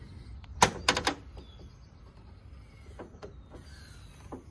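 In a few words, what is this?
car engine lid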